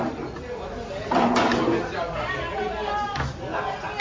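Overlapping chatter of several people talking at once in a large, echoing coffee-shop hall, no single voice standing out, with a louder stretch about one and a half seconds in.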